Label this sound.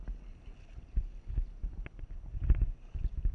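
kayak paddle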